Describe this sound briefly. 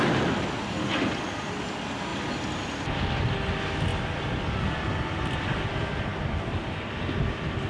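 Heavy salvage machinery working on wrecked steel bridge truss: a crane's hydraulic grapple banging and clanking against the twisted steel, over a running diesel engine.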